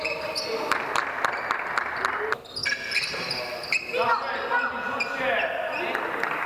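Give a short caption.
Basketballs bouncing on a sports-hall court, with players' voices echoing in the large hall.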